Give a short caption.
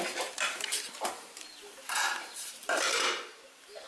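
A metal ladle scraping and clinking against an aluminium saucepan while stew is dished out, in about six separate strokes.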